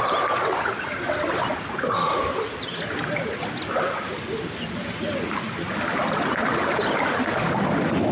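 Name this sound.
swimming splashes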